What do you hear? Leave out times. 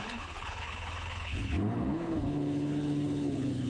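2004 Lamborghini Gallardo's V10 engine starting up on fresh oil, run briefly to circulate it through the dry sump during an oil change.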